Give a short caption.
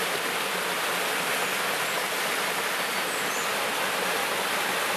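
Mountain stream rushing and cascading over rocks: a steady, unbroken rush of water.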